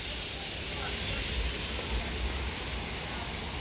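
Steady traffic noise from a stalled line of trucks and cars: a low rumble under an even hiss.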